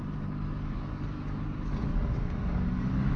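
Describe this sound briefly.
John Deere 2650's four-cylinder diesel engine running under way, heard from inside the cab.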